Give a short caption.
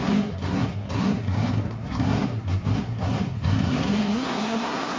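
Big lifted Chevrolet mud truck's engine revving hard as the truck works through a mud pit.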